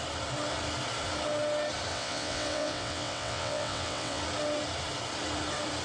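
CNC router spindle carving grooves into a wooden panel: a steady whirring hiss of the spinning cutter in the wood, with a short low hum that comes and goes about once a second.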